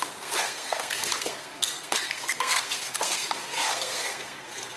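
Wooden spatula stirring crab pieces in their shells in a pot: a busy, irregular clatter and scraping of shells against each other and the pot.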